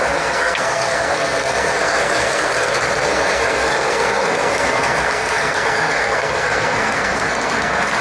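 Model trains running on the layout: a steady whir of the electric motors and wheels on the track, with a single click about a second in.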